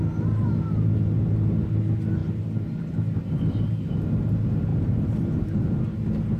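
Airbus A330 cabin noise during the climb after takeoff: the jet engines and airflow make a steady, loud low drone with a constant hum.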